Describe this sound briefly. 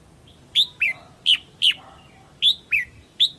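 Red-whiskered bulbul giving its flock-gathering call: runs of short, high chirps, each falling in pitch, several in quick succession.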